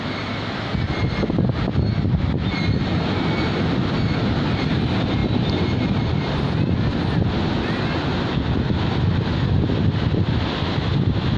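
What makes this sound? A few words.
surf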